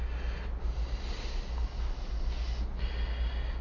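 A person's long, soft breath out over a steady low hum.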